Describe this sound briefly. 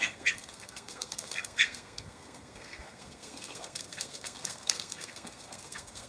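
Duck quacking in short runs of quick calls, several times over.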